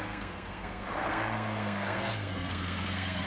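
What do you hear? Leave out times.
Vintage racing car's engine running and being revved as the car pulls away slowly, its pitch repeatedly rising and falling.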